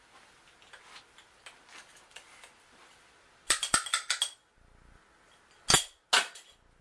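Small hard objects clinking as they are handled: a quick rattle of light clinks a little before halfway, then two sharp clicks about two seconds later.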